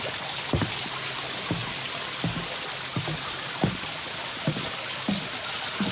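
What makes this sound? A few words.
footsteps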